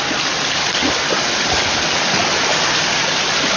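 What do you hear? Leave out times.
Steady outdoor noise of water and wind, with a faint low hum and a few light clicks.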